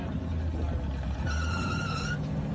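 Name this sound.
truck engine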